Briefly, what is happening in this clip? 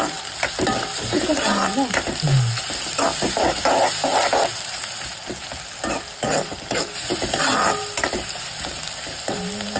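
Sliced onions and dried red chillies frying in hot oil in a kadai.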